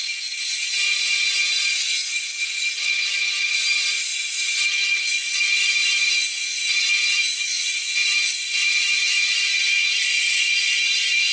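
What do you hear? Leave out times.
Belt grinder running with a steel knife blank ground against the abrasive belt.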